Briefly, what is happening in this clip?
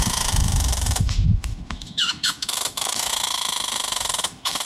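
Several separate bursts of high chirps and squeaky calls from small birds or animals, broken by abrupt cuts.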